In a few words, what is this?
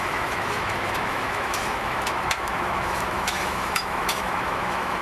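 griddle spatula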